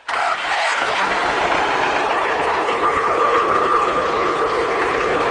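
T-25 tractor's two-cylinder air-cooled diesel engine, coming in abruptly about half a second in and then running steadily at idle.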